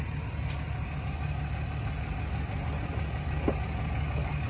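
Engine oil from an LLY Duramax draining in a steady stream into a plastic drain pan partly full of oil: a continuous low splashing that does not change.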